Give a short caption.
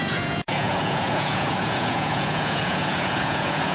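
Lifted GMC pickup mud truck's engine running steadily as it drives through a muddy water hole.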